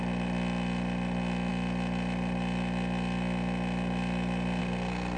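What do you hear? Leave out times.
Alpine T2 subwoofer fed straight from a wall outlet, giving a loud, steady low buzz of mains hum while its voice coil overheats and smokes.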